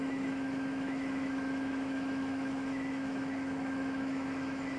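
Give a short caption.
A ship's onboard machinery running with a steady droning hum that holds one strong low tone.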